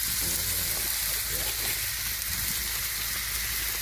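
Diced beef sizzling steadily as it browns in a hot black steel frying pan.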